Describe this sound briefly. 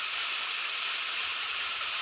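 Steady rushing of the Muppochora waterfall, an even hiss of falling water.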